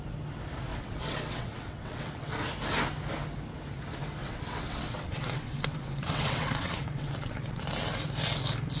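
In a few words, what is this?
tarpaulin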